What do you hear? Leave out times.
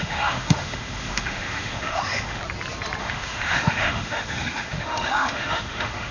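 Shouts and calls of players and spectators across an outdoor soccer field, heard at a distance, with a few sharp knocks.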